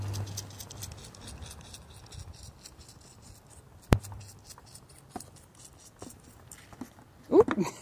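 A lamb suckling from a milk bottle's nipple, heard as faint, rapid wet clicks and smacks, with one sharper click a little past three and a half seconds in.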